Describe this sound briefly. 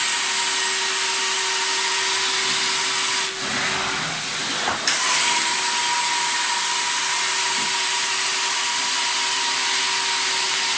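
Carpet extractor wand sucking water out of carpet: a steady vacuum hiss with a high whistle, extracting carpet after it has been pre-treated.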